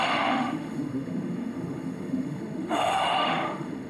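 A man breathing heavily: two loud, gasping breaths about three seconds apart.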